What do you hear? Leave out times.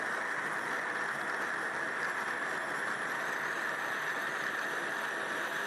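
Large gas torch burning with a steady, loud hiss from its blue flame.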